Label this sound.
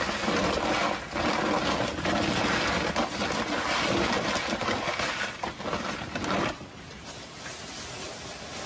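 plastic bag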